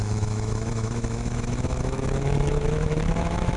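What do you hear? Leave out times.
Off-road race vehicle's engine heard from inside the cab, its pitch rising and falling repeatedly as the driver accelerates and lifts around the course.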